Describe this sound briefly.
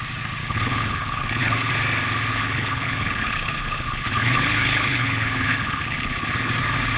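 ATV engine running as the quad is ridden along a rough, muddy dirt trail, its note rising and easing a little with the throttle, with scattered knocks and rattles from the machine jolting over the ground.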